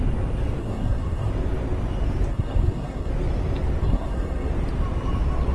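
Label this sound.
click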